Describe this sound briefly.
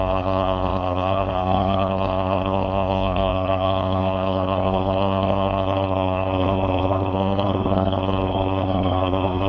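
2017 KTM 690 Duke's single-cylinder engine running at a steady cruise through its Akrapovic exhaust, a loud, even drone whose pitch wavers slightly with small throttle changes.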